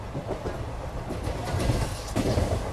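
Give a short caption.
Passenger train coach running at speed, heard from its open doorway.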